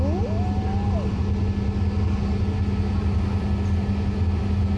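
Diesel locomotive engines running at idle, a steady low drone.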